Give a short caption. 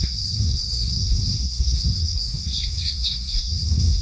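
Outdoor ambience dominated by wind rumbling on the microphone, over a steady high-pitched drone of insects.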